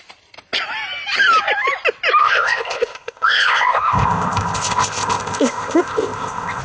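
A burst of rapid, shrill, swooping cries and shrieks from a child-and-chicken chase, about three seconds long. It gives way to a steady low hum and hiss with a few short, faint calls.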